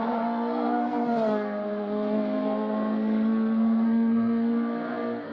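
Renault Clio RS III race car's 2.0-litre four-cylinder engine running hard under load as the car drives past, its pitch dropping once about a second in, then holding steady before fading near the end. A sharp click near the end.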